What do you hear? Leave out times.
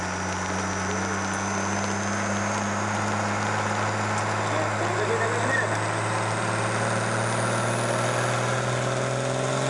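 Blue Ford farm tractor's diesel engine working hard under full load on a hill pull.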